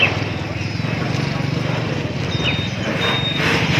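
A steady low engine hum runs throughout, with a few short chirps from caged songbirds, one near the start and one past the middle. Late on come two brief, clear, high whistled notes.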